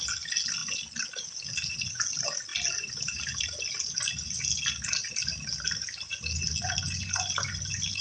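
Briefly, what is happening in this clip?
Bluefish frying in shallow oil in a pot.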